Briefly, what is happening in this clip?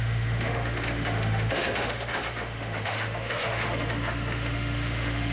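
Volvo EC55B PRO mini excavator's diesel engine idling steadily.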